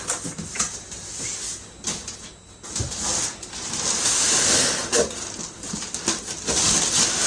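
Large cardboard PC-case box being handled: the cardboard rustles and scrapes as it is shifted on the table and reached into. The scraping comes in several hissy bouts, with a few light knocks between them.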